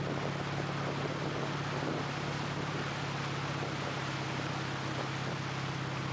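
Motorboat engine running at a steady towing speed, a constant low hum, under the rush of water churning in the wake and wind on the microphone.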